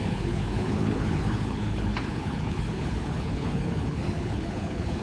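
Steady low rumble of motor traffic, with a faint short tick about two seconds in.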